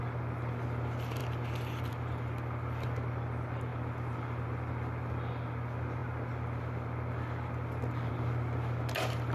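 Small plastic parts being handled and pressed onto a plastic action figure, with a few faint clicks, over a steady low hum. Near the end comes one sharp plastic snap, the loudest sound.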